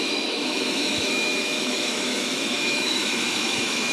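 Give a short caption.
Eufy RoboVac L70 Hybrid robot vacuum running and cleaning: a steady whirring hiss from its suction fan with a constant high whine over it. It is running normally after its drop-sensor connector was cleaned of corrosion.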